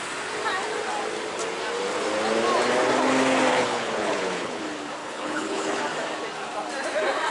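A motor vehicle passing close by on the street, its engine rising in pitch and then falling again, loudest about halfway through, over people talking in the street.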